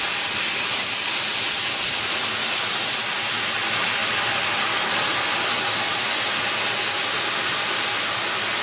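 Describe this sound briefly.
8000 W laser cutting machine cutting 16 mm brass plate: a steady hiss of the assist gas jetting from the cutting nozzle through the cut.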